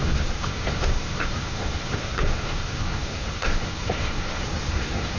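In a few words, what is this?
keyboard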